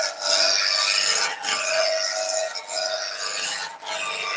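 Roughing gouge cutting a spinning ash blank on a wood lathe: a continuous shearing, rasping cut of shavings, dipping briefly about every second as the gouge is passed back and forth along the blank.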